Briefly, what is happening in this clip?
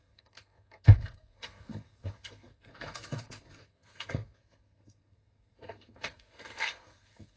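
Plastic knocks and clicks from a mini manual die-cutting machine being set down and its folding platform flaps opened out.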